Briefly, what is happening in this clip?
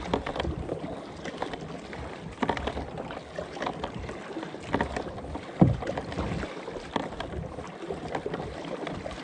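Kayak paddle strokes.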